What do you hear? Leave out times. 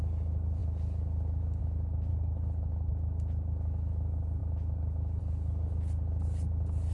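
Steady low rumble of a car engine idling, heard from inside the car's cabin.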